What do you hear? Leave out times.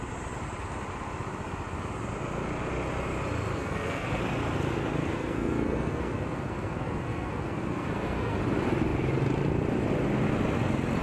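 Motorcycle engine running at low speed, picked up with road noise by the bike-mounted camera's microphone.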